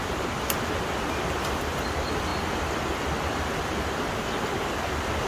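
Steady rushing outdoor noise of wind buffeting the microphone and the river flowing, with a single sharp click about half a second in.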